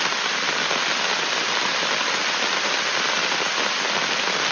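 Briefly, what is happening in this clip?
Heavy rain falling steadily on a tent, an even hiss of drops with no thunder.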